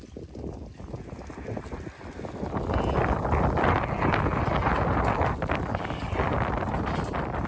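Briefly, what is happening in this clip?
Freshly shorn sheep bleating as the flock runs out of the pen, over a loud, uneven rushing noise from the moving flock and the open air.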